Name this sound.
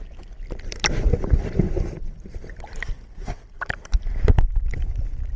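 splash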